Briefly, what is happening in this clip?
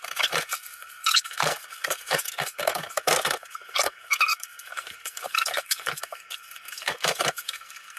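Irregular clicks, knocks, scrapes and squeaks of an integrated freezer being jiggled and shifted in its cabinet housing.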